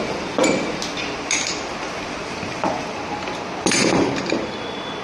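Heavy metal air impact wrenches being handled and set down on a concrete floor: a string of separate metallic clunks and clinks, the loudest a double knock about four seconds in.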